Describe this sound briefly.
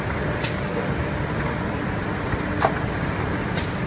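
Factory roller-conveyor line carrying ceramic toilets, running with a steady mechanical hum and scattered sharp clacks.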